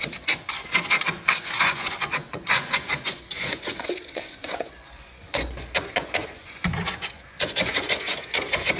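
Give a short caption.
Plastic scraper scraping thick frost off a freezer's walls and shelf, in rapid repeated strokes with brief pauses between runs.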